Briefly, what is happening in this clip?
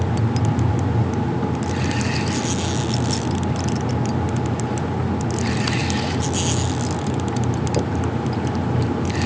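Steady rush of flowing river water around a kayak.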